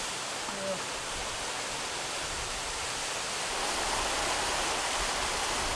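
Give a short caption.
Rushing, splashing water of a Leopard 45 catamaran's wake and hulls as it surfs down swells at about 10 knots in strong wind.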